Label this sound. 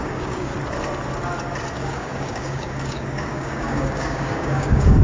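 workshop machinery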